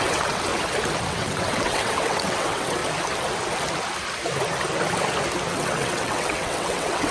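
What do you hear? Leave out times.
Steady rushing of a creek flowing over shallow riffles.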